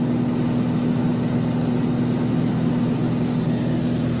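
Cabin drone of a 1979 Cessna 182Q Skylane in flight: its six-cylinder Continental O-470 engine and propeller running steadily, a strong even hum over a constant rushing noise.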